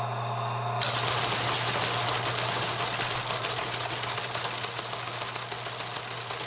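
Teletype printer and Model 14 tape transmitter-distributor: a steady motor hum, then about a second and a half in a dense, fast mechanical clatter starts suddenly and keeps going as tape is read and characters are typed. The machine is transmitting but printing gibberish.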